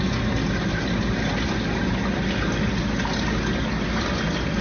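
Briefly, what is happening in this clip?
Running reef aquarium: steady trickling and dripping of water, as from its overflow and sump, over a low, constant hum of pumps.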